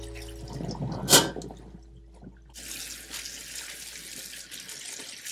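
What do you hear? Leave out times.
Water running and splashing in a stainless steel sink as cooked noodles are rinsed in a mesh colander sitting in a pot of water, and the rinse water is poured off.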